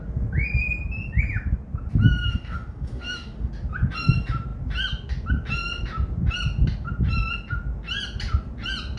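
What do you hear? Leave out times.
Lutino cockatiel singing.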